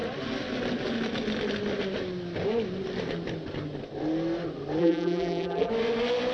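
Tyrrell P34's Ford Cosworth DFV V8 racing engine running hard through the gears, its pitch rising and falling. It drops briefly about three to four seconds in, then climbs steadily until near the end.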